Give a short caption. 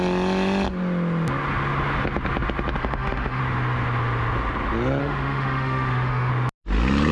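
2016 Mini John Cooper Works (F56) with a Stage II remap and JCW Pro exhaust, its turbocharged four-cylinder accelerating through the gears. The engine note climbs repeatedly and drops back at each upshift, with a spell of steady cruising in between.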